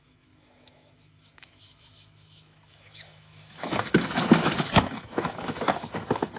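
Close handling noise on a phone's microphone: clothing and hands rubbing and knocking against the phone in a dense run of scrapes and knocks that starts about three and a half seconds in, after a faint low hum.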